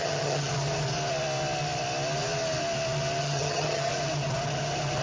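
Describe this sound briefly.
Off-road buggy engine running as the buggy drives.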